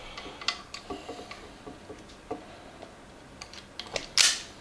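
Self-adjusting wire stripper clicking as its jaws are set on a fine-gauge hookup wire, then a sharp snap a little over four seconds in as the handles are squeezed and the insulation is pulled off.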